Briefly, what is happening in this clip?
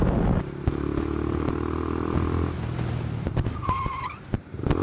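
Motorcycle engine and road noise while riding, the engine note rising and falling with the throttle.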